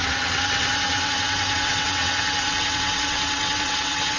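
Bosch electric screwdriver running steadily with a high motor whine, its pitch creeping up slightly, as it undoes a nut on the rear cover of a Lucas ACR alternator.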